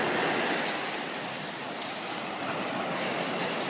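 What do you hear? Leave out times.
Ocean surf breaking and washing up onto a sandy beach, its rush swelling and easing several times.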